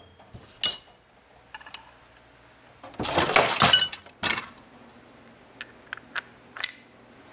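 Steel wrenches and sockets clinking against each other in a toolbox drawer: a sharp clink about half a second in, a clatter of handled sockets around three and a half seconds in, and a few light metal taps near the end.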